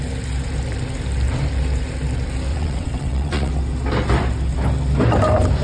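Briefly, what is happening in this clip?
Food sizzling in hot oil.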